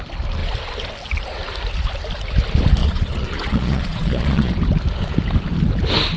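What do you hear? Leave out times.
Low, uneven rumbling of wind on the microphone with rustling handling noise.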